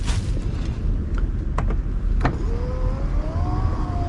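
A plastic bag crinkles, with a few light clicks. About two and a half seconds in, a small electric motor starts to whine, slowly rising in pitch: the 2019 Mercedes GLS450's power liftgate starting to move.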